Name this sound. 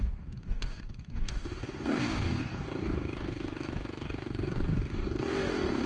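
dirt bike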